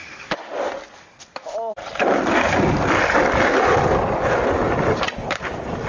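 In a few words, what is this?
skateboard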